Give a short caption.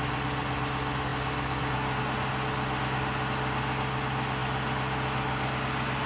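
Truck engine idling with a steady, even hum.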